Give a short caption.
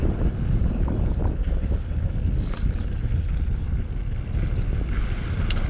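Wind buffeting the action camera's microphone on a fast mountain-bike descent, over the rumble of tyres on a dry dirt trail. Short rattles and clicks from the Scott Voltage 720 come through now and then.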